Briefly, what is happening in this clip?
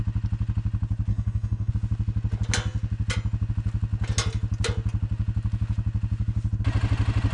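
ATV engine running under way with a loaded tipping trailer in tow.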